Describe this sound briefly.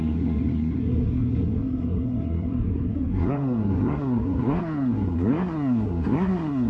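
Kawasaki H2's supercharged inline-four running through a Vandemon full titanium exhaust with the baffle removed: a steady idle.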